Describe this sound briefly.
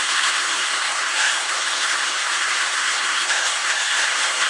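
Motorised chain lift of a K'nex roller coaster running steadily, a continuous clattering rattle as the chain hauls the train up the lift hill.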